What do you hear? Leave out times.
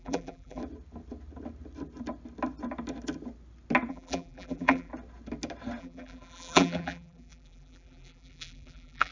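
Handling noise: a run of light taps, clicks and rubs as a tortoiseshell pickguard is worked loose and lifted off an archtop guitar.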